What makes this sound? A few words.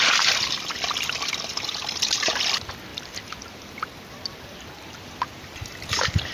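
water splashing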